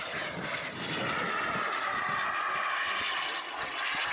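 Jet engine of a radio-controlled model F18 Hornet running in flight, a loud hissing rush with a whine that slides slowly down in pitch.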